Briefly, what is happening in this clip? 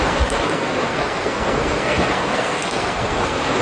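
Steady rush of water sloshing and splashing as a herd of African elephants wades through a shallow waterhole, with a few faint ticks.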